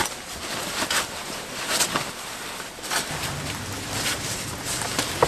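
Rain falling steadily as an even hiss, with irregular drips and taps, the sharpest a little over four and a half seconds in.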